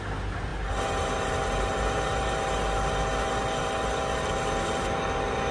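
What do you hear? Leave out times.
Engine lathe running, with a steady gear whine over the noise of a boring bar cutting inside a spinning steel tube.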